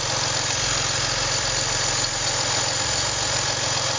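BMW engine idling with a steady, even beat during a misfire check, its ignition coils being unplugged one at a time to find a suspected failing coil. The idle note shifts slightly about one and a half and three seconds in.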